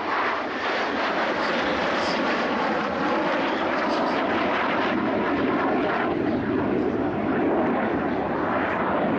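Loud, steady jet noise from an AMX light attack jet's single Rolls-Royce Spey turbofan as the jet flies a display pass and climbs away, swelling slightly near the end.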